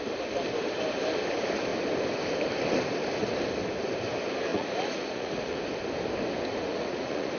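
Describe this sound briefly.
Whitewater river rapids rushing and churning around an inflatable raft, a steady roar of water.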